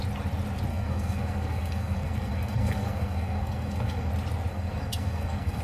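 Wet squelching of a hand mixing marinated chicken pieces and wood ear mushrooms in a stainless steel bowl, with a few light clicks against the bowl, over a steady low hum.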